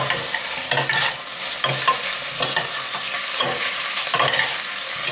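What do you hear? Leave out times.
Beef short ribs sizzling in oil in a stainless steel pot as they are tossed and stirred, with metal slotted spoons scraping and knocking against the pot over and over.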